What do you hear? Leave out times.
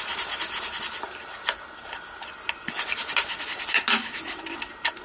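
Rolling pin working tortilla dough: irregular knocks and clicks as the pin is rolled, set down and picked up, with short stretches of rubbing and scraping.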